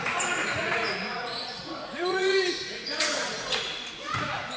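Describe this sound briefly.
Echoing gymnasium sounds during a basketball game: a basketball bouncing on the hardwood court, with shouting voices from players and spectators now and then.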